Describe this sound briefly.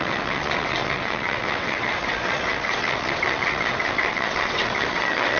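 A combustion engine running steadily at idle with a fast, even knocking beat.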